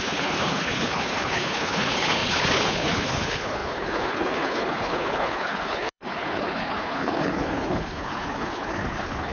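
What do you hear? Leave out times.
Rushing whitewater of river rapids around a moving canoe, a loud, steady churning rush with wind buffeting the microphone.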